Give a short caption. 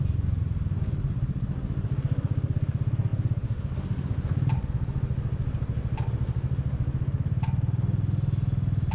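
Motorcycle engine running steadily as the bike is ridden, a low, evenly pulsing drone.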